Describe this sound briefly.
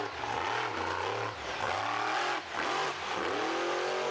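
Monster truck's engine revving hard under load on a steep dirt climb, its pitch rising and falling several times as the throttle is worked on and off.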